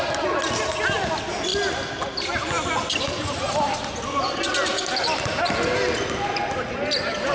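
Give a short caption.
Basketball practice sounds on a gym floor: basketballs bouncing on hardwood in irregular knocks, with indistinct voices of players and coaches calling out over them.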